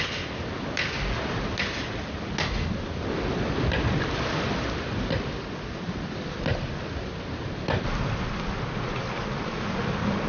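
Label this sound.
knocking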